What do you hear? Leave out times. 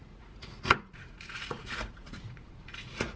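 Chef's knife chopping green onion on a wooden cutting board, single sharp knocks one after another.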